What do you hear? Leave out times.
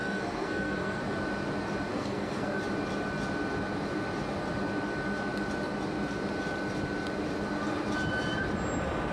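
SNCF BB 22200 electric locomotive moving slowly at low speed, with a steady rumbling hum and a high steady whine.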